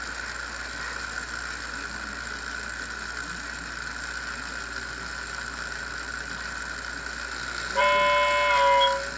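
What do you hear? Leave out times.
Lionel O-gauge 4-8-4 Northern model steam locomotive's onboard sound system standing at idle: a steady steam hiss over a low hum.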